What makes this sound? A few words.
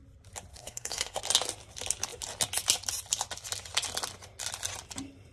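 card wrapper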